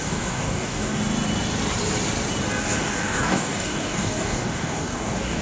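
Steady street traffic noise with tyres hissing on a wet road, a brief faint tone about midway and a single sharp click about three and a half seconds in.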